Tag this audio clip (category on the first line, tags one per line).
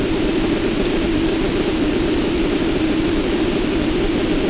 Soundscapes > Nature
data-to-sound
field-recording
phenological-recording
weather-data
Dendrophone
raspberry-pi
nature
alice-holt-forest
soundscape
natural-soundscape
sound-installation
artistic-intervention
modified-soundscape